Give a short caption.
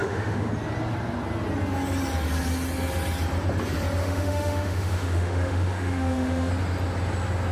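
Huina 1580 RC excavator's electric gear motors whining as the boom, arm and bucket move. Several steady whines of different pitch start, stop and shift as the separate motors switch on and off.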